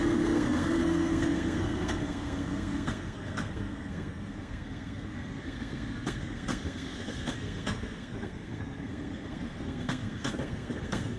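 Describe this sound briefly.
PKP Intercity EP07 electric locomotive hauling an InterCity passenger train past a station platform.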